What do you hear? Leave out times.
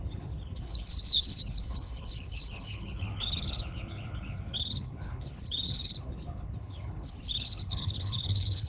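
Caged white-eye singing.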